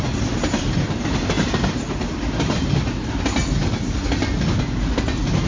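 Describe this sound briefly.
Double-stack intermodal freight train's container well cars rolling past: a steady heavy rumble with the wheels clicking rhythmically over the rail joints.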